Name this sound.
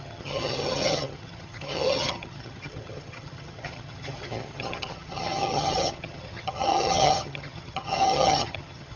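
hand file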